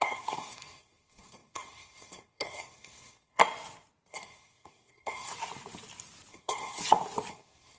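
Steel spoon stirring cut lemon pieces with ground rock salt in a glass bowl: repeated scraping strokes, roughly one a second, several of them opening with a sharp clink of the spoon against the glass.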